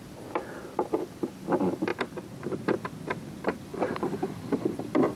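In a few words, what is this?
plastic parts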